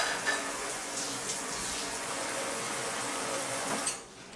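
Kitchen tap running into the sink during dishwashing, a steady rush of water that is shut off about four seconds in.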